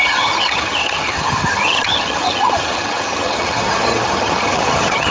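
Bush ambience: scattered short bird chirps over a steady hiss, with a few sharp clicks.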